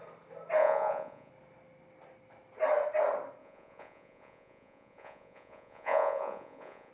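Shih Tzu barking: three short bouts of barking a few seconds apart, the middle one a quick double bark.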